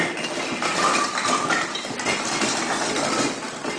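Many Christmas baubles clattering and clinking against each other in a continuous rattle as a toddler burrows and rolls among them in a box.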